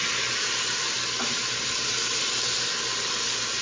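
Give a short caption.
Chicken sizzling as it sears in the pot of a Pampered Chef Quick Cooker on its sear setting, with a few light clicks of a utensil against the pot as the pieces are turned.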